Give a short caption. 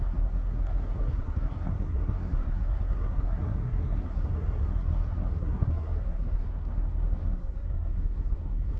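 1974 BMW 2002's M10 two-litre four-cylinder on a Solex 40 PHH carburettor, running under way with road noise.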